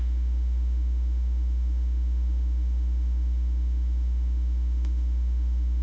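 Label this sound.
mains hum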